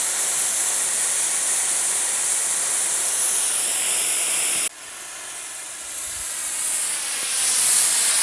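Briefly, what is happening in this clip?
Oxy-fuel cutting torch on a Mathey Dearman Mini Jolli pipe beveler, hissing steadily as it cuts a bevel through a 30-inch steel pipe.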